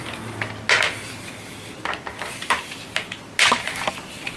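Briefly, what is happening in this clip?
Vacuum cleaner power cord handled and pulled through the hands to feel for a break in the live wire.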